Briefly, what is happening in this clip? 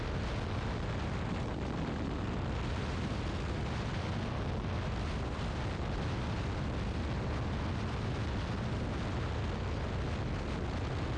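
Heavy wind buffeting and rushing on the microphone of a Honda ADV 150 scooter cruising at about 112–115 km/h, a loud, steady roar with the scooter's running noise buried underneath.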